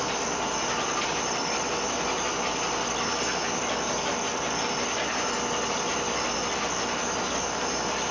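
Steady room tone: an even hiss with faint steady high-pitched tones and no distinct events.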